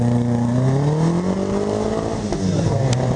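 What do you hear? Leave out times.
Zastava rally car's engine revving hard as it pulls away.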